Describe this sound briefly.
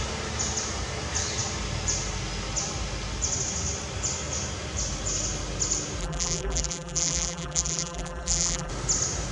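Outdoor background sound.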